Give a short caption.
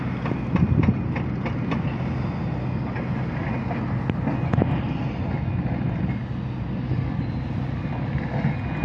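Tata Hitachi Zaxis 650 excavator's diesel engine running steadily as it digs and loads.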